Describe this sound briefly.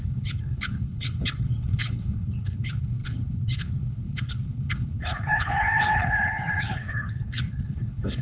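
Lovebird chicks begging while being fed beak to beak by a parent: a rapid, irregular run of soft clicks and short chirps.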